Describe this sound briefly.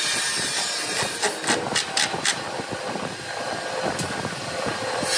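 Cordless drill driving screws into a pine boat frame in several stop-start bursts, the wood rattling and knocking as the screws bite.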